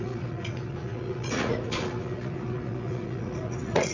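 A spoon in a glass mug, handled and then set down on a table with one sharp knock near the end, over a steady low hum.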